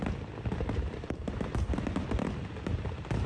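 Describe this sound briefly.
Aerial fireworks display.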